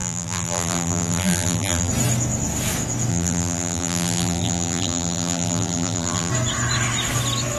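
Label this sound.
rooster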